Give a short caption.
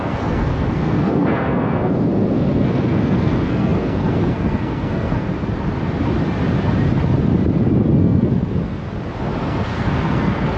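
Wind rushing and buffeting the microphone, with road noise, filmed from a moving vehicle.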